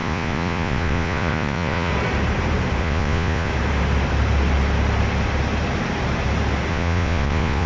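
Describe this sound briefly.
Semi-truck diesel engines running with a steady low rumble.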